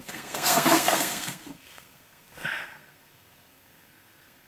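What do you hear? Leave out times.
A woman's long, heavy sigh.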